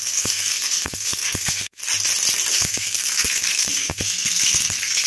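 Mustard seeds popping in hot oil in an aluminium kadai during tempering, with irregular sharp crackles over a steady sizzle. The sound cuts out for a moment about one and a half seconds in.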